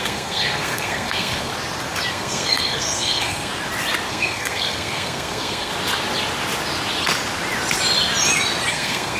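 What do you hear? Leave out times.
Many small birds chirping and calling in the forest, short scattered calls throughout, over a steady background hiss, with a few sharp clicks.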